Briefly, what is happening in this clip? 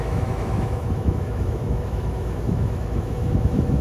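Small motorboat's engine running steadily under way: a loud low rumble with a steady hum over it, mixed with wind and water noise.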